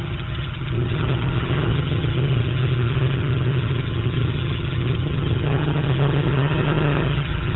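Can-Am Spyder three-wheeler's engine running steadily at low speed as it is ridden along, with a constant rush of wind and road noise; the engine note eases slightly near the end.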